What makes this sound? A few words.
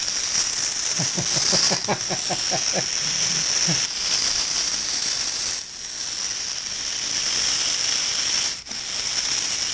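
electric motor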